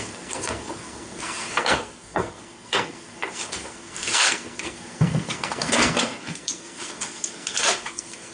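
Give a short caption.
Steel mandrel, thimble and bench vise being taken apart by hand: irregular metal clinks and knocks, a dozen or so, with short quiet gaps between.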